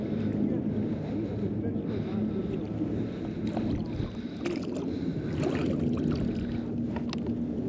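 Shallow river water sloshing and lapping as a magnet on a rope is hauled up out of it, with a few faint knocks around the middle.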